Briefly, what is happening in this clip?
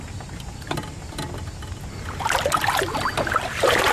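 Handling noise from unhooking a freshly caught fish in a canoe: a couple of sharp knocks early.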